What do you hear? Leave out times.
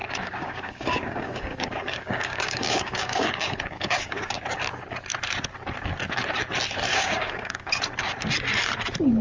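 A long latex modelling balloon being twisted and rubbed by hand into a balloon dog: an irregular run of squeaky rubbing, creaks and crackles.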